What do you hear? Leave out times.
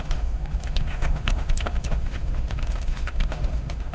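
Close-up eating sounds: a person chewing and crunching food, with many irregular crisp crackles and clicks.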